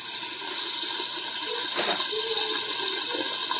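Fish frying in oil in a pan under a glass lid: a steady sizzling hiss, with a light click about two seconds in.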